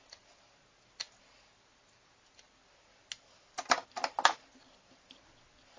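Sharp clicks and taps of small hand tools, pliers working at a MagSafe charger cable. A few single clicks come first, then a quick run of louder clicks between about four and four and a half seconds in.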